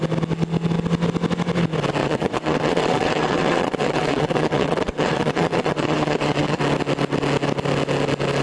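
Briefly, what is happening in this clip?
Motorcycle engine running at road speed through curves, its note stepping up and down a few times as the throttle changes, over a steady rush of wind and road noise.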